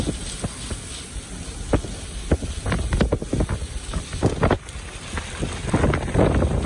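Hurricane-force wind gusting against the car and the microphone, with heavy rain driving down, heard from inside the car. The gusts come as uneven rumbling buffets and grow heavier about two-thirds of the way through.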